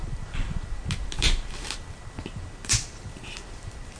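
A small knife cutting through clear plastic shrink-wrap on a cardboard box, with soft scratching and crinkling of the film and a few sharp clicks, the loudest about one and a half seconds in and just before three seconds. The wrap is hard to cut open.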